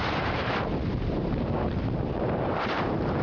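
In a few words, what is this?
wind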